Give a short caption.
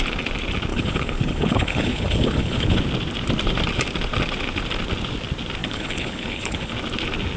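Mountain bike descending a gravel trail: tyres crunching and rattling over loose stones, with a steady rapid clicking and a low rumble.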